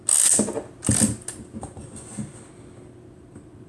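SEMFlex Oto 3.5B twin-lens reflex camera being worked by hand: its side crank is turned with a short ratcheting whir and clicks about a second in. Near the end the shutter, set to 1 second, is fired: its slow-speed gearing whirs for under a second and ends in a sharp click.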